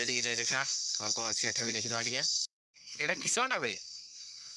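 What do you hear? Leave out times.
A steady, high-pitched drone of insects in the trees, under a man's voice talking in bursts.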